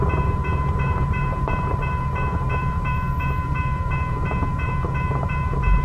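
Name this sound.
freight train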